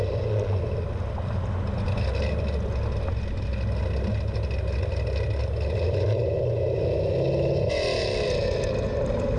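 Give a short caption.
Exhaust of a cammed Camaro SS V8 with an MBRP exhaust system, heard close at the tailpipe as the car is driven. It runs steadily, with only small rises and falls in pitch.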